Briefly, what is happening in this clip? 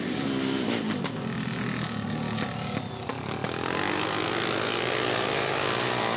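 Racing motorcycle engines revving hard, their pitch climbing repeatedly and dropping back as the riders accelerate and shift gears.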